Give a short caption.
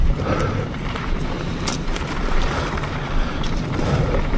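Mountain bike being ridden over a dirt trail: steady tyre and ground noise with irregular rattles and clicks from the bike.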